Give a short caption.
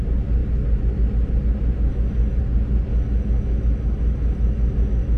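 A steady low mechanical drone with a fast, even pulse, like a running motor.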